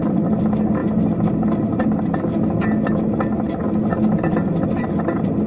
Differdange, Luxembourg - A mine fan
In an underground mine, a very big fan (diameter 3 meters) naturally turning with air.